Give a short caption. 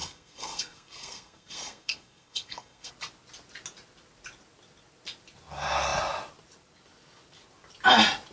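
A person slurping and eating ramen noodles.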